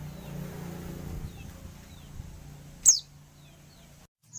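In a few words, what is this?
white-eye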